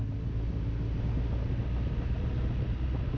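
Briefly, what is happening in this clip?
BMW RT touring motorcycle's boxer-twin engine running steadily while riding, with wind rushing over the bike.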